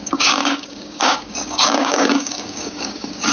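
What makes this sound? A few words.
ice chewing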